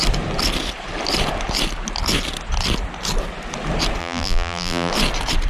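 Ferro-rod flint striker scraped again and again down its rod to throw sparks onto tinder to light a fire: short, sharp scrapes about two or three a second.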